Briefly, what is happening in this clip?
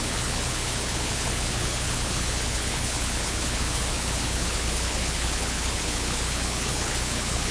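Airbus A400M turboprop engines running steadily while the aircraft taxis: an even, loud hiss with a low hum underneath.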